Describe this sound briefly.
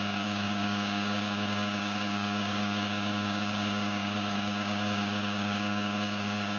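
Igeba TF 35 thermal fogger's pulse-jet engine running steadily, a loud even drone.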